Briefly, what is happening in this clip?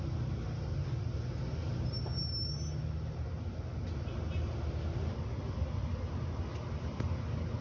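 Steady low rumble of background noise.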